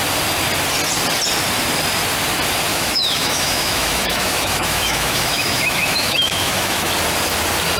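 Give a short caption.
Outdoor ambience.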